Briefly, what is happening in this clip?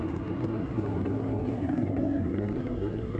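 Two-stroke KTM 300 XC dirt bike engine running under load, revving up and dropping back again and again as the throttle is opened and closed.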